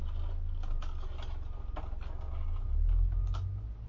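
Scattered light clicks and rustles of flat flex ribbon cables and plastic parts being handled inside an opened Epson WF-3640 inkjet printer, over a steady low background hum.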